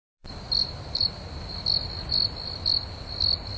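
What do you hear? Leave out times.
Crickets chirping.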